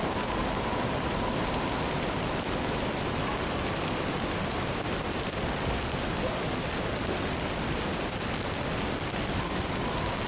Winter time on the shore of lake Saimaa. Thawing ice combined with slushy rain caught by branches of overarching trees. Several calls of ravens and other unidentified birds (send me an email of you recognise it).
M/S recording (Schoeps rig). Post: Excerpting, EQing, slight Multiband Expansion. No overlay, no cut.